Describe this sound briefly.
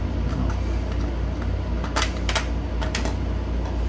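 A few light clicks and taps.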